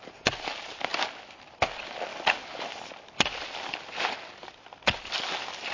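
Hand hoe with a metal blade chopping into soil: four sharp strikes about every second and a half, with lighter knocks and the scrape of loosened earth between them.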